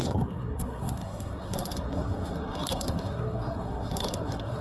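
Hand ratchet clicking in short bursts about a second apart as it works a tight, Loctited lower bolt of the N55 diverter valve loose, over a steady low hiss. Two sharp knocks of tool against metal come right at the start.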